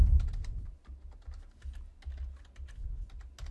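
Computer keyboard typing in irregular keystrokes, with a low thump about a third of half a second in.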